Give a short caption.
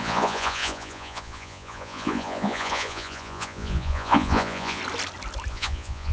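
Canoe paddle strokes in calm lake water.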